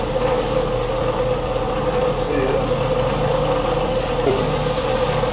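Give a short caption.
Electric forge blower running steadily, a constant hum with a steady mid-pitched whine, on its first test run after being wired to its switch.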